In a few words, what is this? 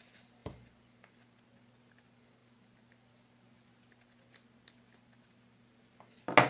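fishing reel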